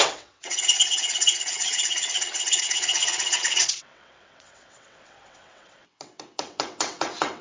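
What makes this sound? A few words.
hammer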